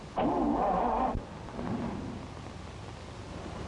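An old car's engine: a loud burst of revving about half a second in that cuts off after about a second, then a low steady running rumble.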